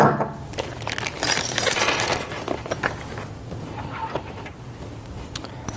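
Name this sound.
metal tools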